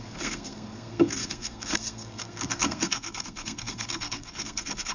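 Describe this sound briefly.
Hand-held sandpaper rubbed back and forth over a circuit board in quick, short strokes, sanding the ends of a cracked copper trace down to bare copper so solder will stick.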